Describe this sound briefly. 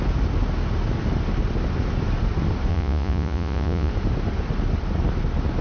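Cessna 172's piston engine and propeller droning steadily, heard inside the cockpit with air rushing past the airframe, on final approach to land.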